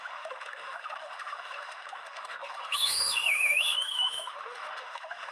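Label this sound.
thrush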